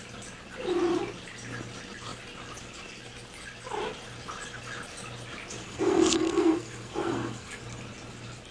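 Maine Coon cats giving four short meows, the loudest and longest, nearly a second, about five and a half seconds in. A steady low hum and faint ticks lie underneath.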